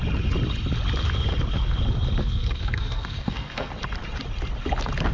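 Wind buffeting the camera microphone in a steady low rumble, with small waves slapping and splashing against a plastic kayak hull.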